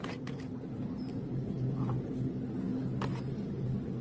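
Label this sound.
engine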